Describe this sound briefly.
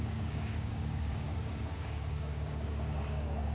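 Mirage volcano eruption show.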